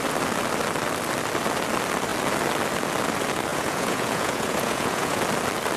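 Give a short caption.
Steady heavy rain falling, an even hiss of drops on hard surfaces and water.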